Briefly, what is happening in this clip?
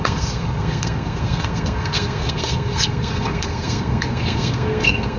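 Pickleball paddles hitting a plastic pickleball in two rallies of sharp short pops.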